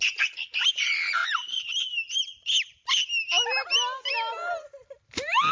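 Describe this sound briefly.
Children shrieking and screaming in high voices as rubber bands are added around a watermelon.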